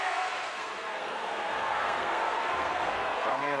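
Football stadium crowd noise, a steady din of many voices, with a man's match commentary starting near the end.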